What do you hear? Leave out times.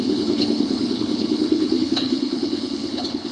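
A homemade electric-motor machine with a chain-and-sprocket drive runs with a steady hum.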